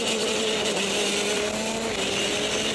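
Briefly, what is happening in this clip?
Go-kart engine heard from on board, running hard down the straights. Its pitch drops and climbs again a few times as the kart slows for corners and accelerates out, under a steady hiss of wind on the microphone.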